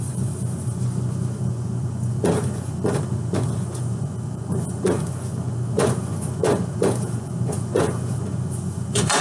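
Dry-erase marker tapping and scratching on a whiteboard in short separate strokes, over a steady low hum. A sharper knock near the end as the marker is set down on the board's tray.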